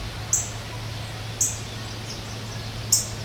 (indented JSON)
{
  "title": "Disc Golf Course, Mississinewa Lake State Recreation Area, Peru, IN, USA - Birdsong at Mississinewa Lake",
  "date": "2020-07-18 20:40:00",
  "description": "Sounds heard at the disc golf course, Mississinewa Lake State Recreation Area, Peru, IN 46970, USA. Part of an Indiana Arts in the Parks Soundscape workshop sponsored by the Indiana Arts Commission and the Indiana Department of Natural Resources. #WLD 2020",
  "latitude": "40.70",
  "longitude": "-85.95",
  "altitude": "236",
  "timezone": "America/Indiana/Indianapolis"
}